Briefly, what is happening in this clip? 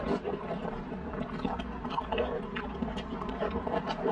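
Close-miked eating of soft rice noodle rolls in chili sauce: wet chewing, slurping and lip smacks, coming as many irregular short clicks and pops.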